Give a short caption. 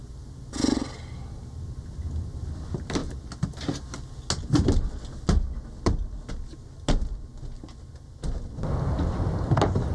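Knocks and clatter from rummaging through a cupboard in a boat's galley, over a low steady hum.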